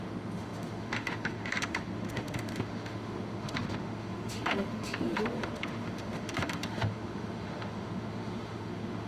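Plastic Lego bricks clicking and clattering as they are handled during building: scattered clusters of sharp little clicks, the loudest about six and a half seconds in, over a steady low hum.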